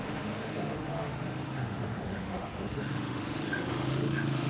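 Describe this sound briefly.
Indistinct men's voices talking in the street, over the steady noise of a vehicle engine.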